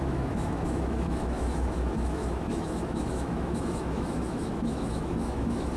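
Marker pen writing on a whiteboard: a quick, irregular run of short, faint strokes as a line of words is written, over a low steady hum.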